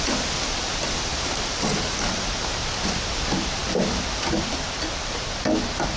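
Metal poker knocking among burning coals in a metal brazier: about five short knocks, roughly two seconds apart, over a steady rush of wind.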